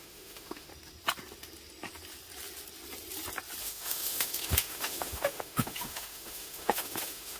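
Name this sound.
dry stalks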